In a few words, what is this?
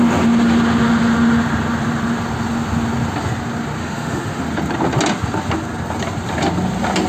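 backhoe loader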